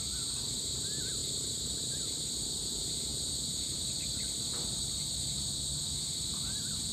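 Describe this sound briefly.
Steady chorus of crickets and other insects, several unbroken shrill high tones layered together, with a few short faint bird chirps scattered through and a low rumble beneath.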